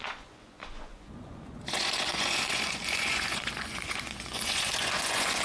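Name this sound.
hot oil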